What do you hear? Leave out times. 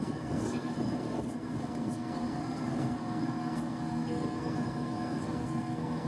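JR East 115 series EMU under way, its MT54 traction motors and gears giving a steady whine at several pitches over the low rumble of wheels on rail. The pitch holds level, so the train keeps an even speed.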